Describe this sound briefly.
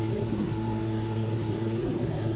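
Jet airliner heard from inside its cabin while taxiing.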